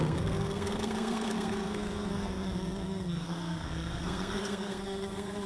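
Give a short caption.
Quadcopter's electric motors and propellers whining, picked up by the onboard camera with a loud rush of air.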